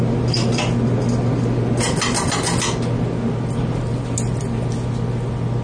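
Ceiling fan motor running with a steady hum, with sharp clicks from the light kit's pull-chain switch and chain: a couple about half a second in, a quick run of about six clicks around two to three seconds in, and one more near four and a half seconds, as the light is switched off.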